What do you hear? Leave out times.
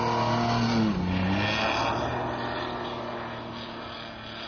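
Isuzu VehiCROSS V6 engine revving hard as the SUV drifts through snow.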